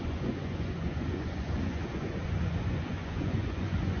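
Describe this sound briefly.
Gulf surf breaking and washing up the beach, with wind rumbling on the microphone: a steady rush of noise, heaviest in the low end.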